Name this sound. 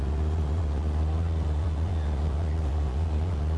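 aircraft engine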